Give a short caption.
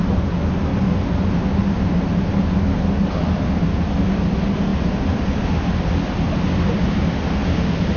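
Descending escalator running: a steady low hum and rumble from its drive and moving steps.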